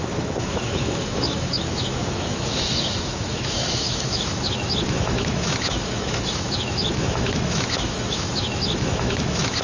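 Rural outdoor ambience: small birds chirping in short repeated calls over a steady high hiss, with a few faint clicks in the second half.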